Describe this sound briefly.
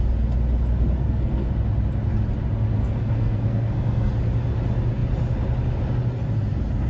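Semi-truck engine and road noise running steadily while driving on the highway, a continuous low drone that rises and falls a little with no sharp events.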